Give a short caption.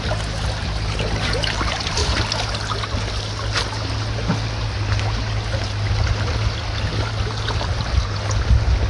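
Shallow stream running over pebbles: a steady trickling rush of water with small scattered splashes and clicks, over a steady low rumble.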